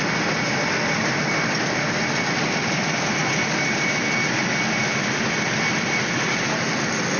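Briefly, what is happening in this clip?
A high-speed 630 mm 1+6 skip stranding machine running.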